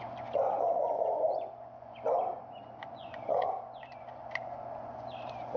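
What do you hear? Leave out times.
A dog barking over and over at irregular intervals, short loud barks, some in quick runs of two or three, over a steady low hum.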